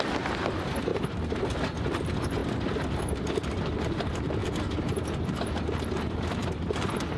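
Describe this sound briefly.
Jeep driving, heard from inside the cabin: a steady low engine and road rumble with wind noise.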